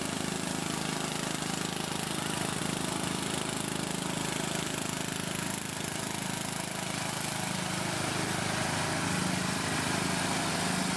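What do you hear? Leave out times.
Engine of a John Deere Sabre riding lawn mower running steadily as the mower drives across the lawn.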